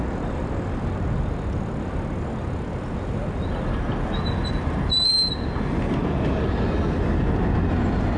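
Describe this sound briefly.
City street traffic: a steady rush of passing cars, taxis and trucks, heard from a moving bicycle.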